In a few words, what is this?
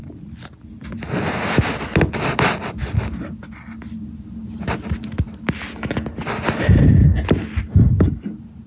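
handling noise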